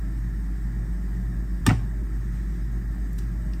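One sharp knock about two seconds in as a chef's knife and a halved avocado with its pit are handled over a plastic cutting board, against a steady low hum.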